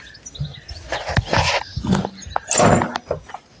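A few irregular knocks and scrapes of a steel hatch being hung on its hinges and pressed into its frame in a truck's metal box body. The two clearest knocks come about one and a half seconds in and near three seconds in.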